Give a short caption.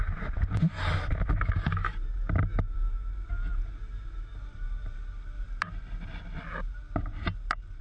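Fishing boat's engine running steadily at trolling speed.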